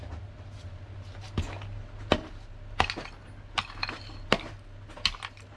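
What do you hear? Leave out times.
Hammer smashing old clay (terracotta) sewer pipe into pieces.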